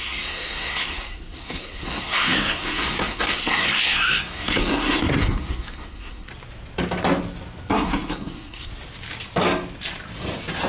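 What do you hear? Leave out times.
A cardboard shipping box being opened and unpacked: scattered knocks and scrapes of cardboard flaps and contents.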